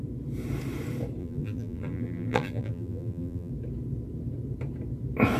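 A person breathing out heavily twice, near the start and near the end, with a single light click between, over a steady low hum.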